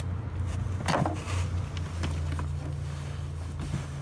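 A single sharp snap about a second in as a tool pries at the plastic electrical connector on a 2006 Hummer H3's coolant temperature sensor, over a steady low hum.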